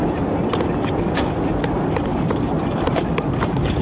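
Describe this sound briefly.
Road and engine noise of a moving patrol car, heard from the inside, with irregular clicks and knocks rattling through it as the car slows onto the shoulder.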